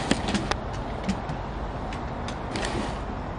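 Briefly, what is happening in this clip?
Steady low outdoor background rumble.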